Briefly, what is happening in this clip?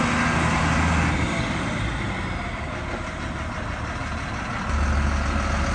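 1998 Blue Bird GMC CV200 school bus's Caterpillar 3116 inline-six diesel running as the bus manoeuvres.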